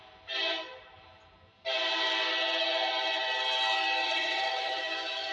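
Freight locomotive's air horn sounding a chord of several notes for a grade crossing: a short blast about half a second in, then a long blast from about two seconds in that cuts off at the end, closing the long-long-short-long crossing signal.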